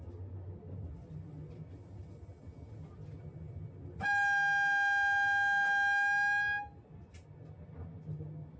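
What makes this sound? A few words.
train horn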